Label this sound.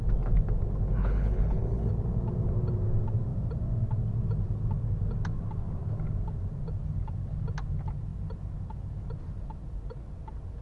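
turn signal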